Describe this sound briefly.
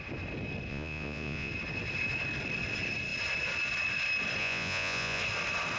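Tupolev Tu-154M's three rear-mounted Soloviev D-30KU-154 turbofans spooling up for takeoff.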